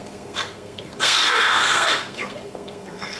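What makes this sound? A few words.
breath blow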